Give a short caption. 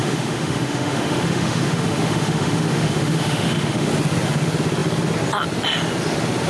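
Steady low outdoor rumble, like distant traffic or wind.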